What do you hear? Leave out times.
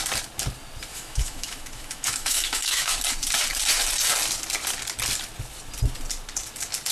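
Trading card packs being handled and opened.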